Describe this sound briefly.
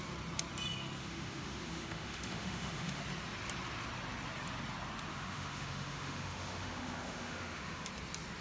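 Steady low rumble of motor traffic, with a few faint ticks.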